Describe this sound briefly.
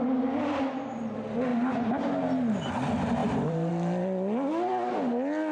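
Porsche 911 GT3 rally car's flat-six engine at full throttle through the gears, its pitch climbing and dropping with each shift and lift.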